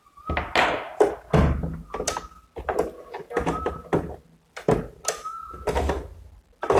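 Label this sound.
sewing machine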